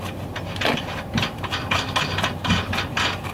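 Lug nuts being spun and snugged by hand onto the wheel studs of a steel spare wheel: an irregular run of light metallic clicks and scrapes.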